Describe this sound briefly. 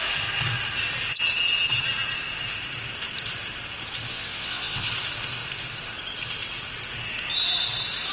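Volleyball rally: sharp hits of the ball.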